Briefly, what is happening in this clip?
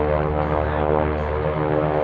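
North American T-6 Texan's nine-cylinder Pratt & Whitney R-1340 radial engine and propeller running steadily at power as the aircraft flies a display.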